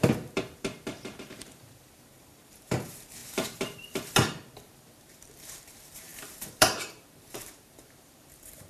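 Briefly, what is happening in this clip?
A metal fork clicking and scraping against a baking tray as whole baked eggplants on foil are turned over in the oven, in irregular knocks and short scrapes.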